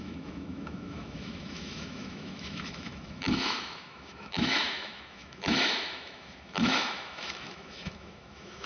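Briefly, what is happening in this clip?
Axe blows driving a felling wedge into the back cut of a tree.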